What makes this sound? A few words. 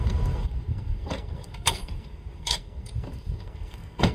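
knocks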